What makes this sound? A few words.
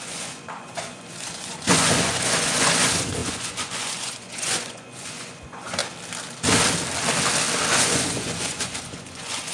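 plastic bag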